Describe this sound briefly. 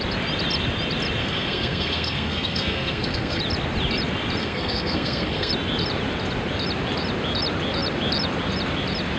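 Outdoor ambience: a steady low rushing noise with many quick, high chirps scattered throughout.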